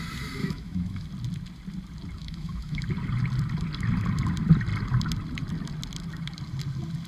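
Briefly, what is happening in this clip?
Scuba diver breathing through a regulator, recorded underwater.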